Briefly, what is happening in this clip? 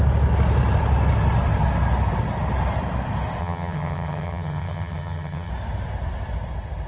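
Class 37 diesel locomotive's English Electric V12 engine working hard under power as it hauls a train past.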